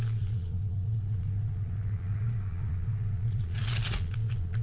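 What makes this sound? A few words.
plastic bag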